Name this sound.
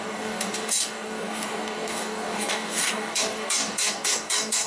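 wire brush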